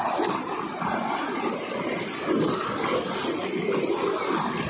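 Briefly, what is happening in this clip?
Shallow rocky stream running, with a few brief splashes as people wade through the water.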